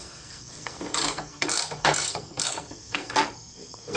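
Ratchet wrench clicking in short, irregular bursts while backing out the Allen bolt that holds the upper side of a motorcycle muffler.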